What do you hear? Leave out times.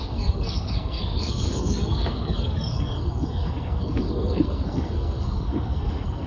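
Small birds chirping and singing over a steady outdoor hum.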